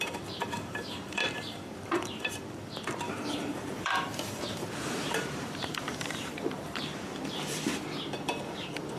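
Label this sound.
screwdriver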